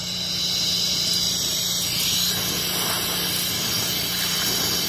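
Propane-and-oxygen Hoke torch flame hissing steadily. It grows louder over the first second as the flame is adjusted up to a big, hot flame.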